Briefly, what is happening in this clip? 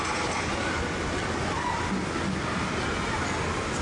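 Knoebels' Twister wooden roller coaster in motion, its train running along the track in a loud, steady rumble and rush of noise.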